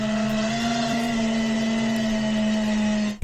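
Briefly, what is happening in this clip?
FPV quadcopter's four motors and propellers humming steadily in slow, low flight.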